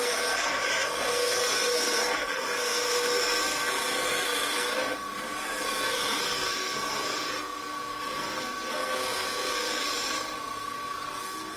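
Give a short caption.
Wood lathe spinning a turned stool leg, with a steady motor whine.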